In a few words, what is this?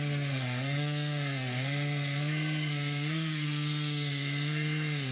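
chainsaw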